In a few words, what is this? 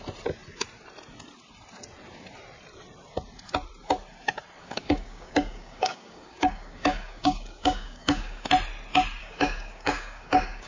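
wood chopping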